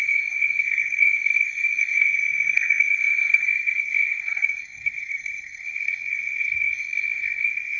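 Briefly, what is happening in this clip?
Night chorus of insects and frogs.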